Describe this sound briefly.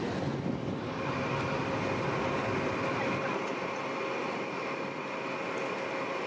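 Steady machinery drone with a high whine over it.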